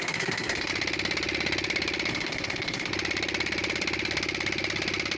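Fishing launch's engine running steadily with a rapid, even pulsing beat while the boat is under way.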